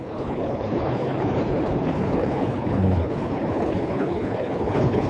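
Steady, loud rush of ocean surf breaking along the shore, mixed with wind.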